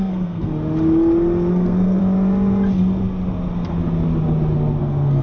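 Turbocharged 1990 Mazda MX-5's four-cylinder engine revving high on track, heard from inside the cabin. The revs drop sharply about half a second in, climb again, then hold nearly steady, easing slightly toward the end.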